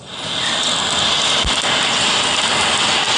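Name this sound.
blowtorch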